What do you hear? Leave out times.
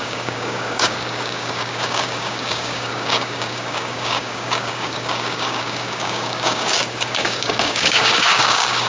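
Razor knife cutting thin Depron foam along a paper template, with faint scratching and occasional small clicks.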